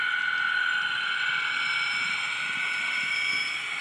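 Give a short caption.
Recorded flange squeal from a LokSound 5 DCC sound decoder, played through the small speaker of a Heljan ES1 electric locomotive model as its wagon train rounds a curve.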